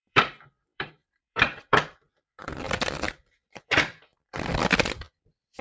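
Tarot card decks being handled on a table: a handful of sharp, short knocks as decks are picked up and put down, with two stretches of cards being shuffled, about a second each, in the middle and near the end.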